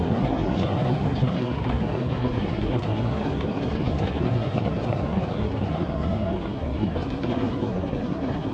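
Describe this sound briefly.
Water jets of a Motor City Wash Works conveyor car wash spraying onto a car, heard from inside the cabin as a loud, steady rush of water drumming on the windows and body.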